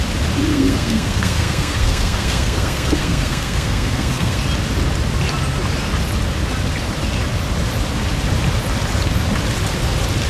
Gränertstraße, Kirchmöser, Brandenburg an der Havel - lake side evening ambience
Kirchmöser Dorf, evening ambience at the lake, nothing much happens, wind in riggings, voices from nearby restaurant, cyclists, pedestrians, kids
(Sony PCM D50, Primo EM172)